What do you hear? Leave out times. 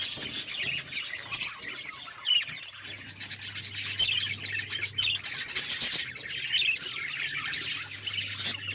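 Budgerigars chattering: a dense, continuous stream of chirps, warbles and sharper squawks.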